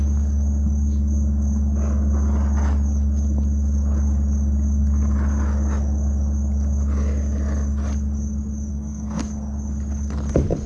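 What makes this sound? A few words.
insects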